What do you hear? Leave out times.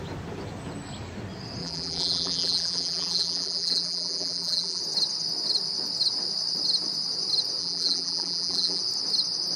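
Crickets chirping.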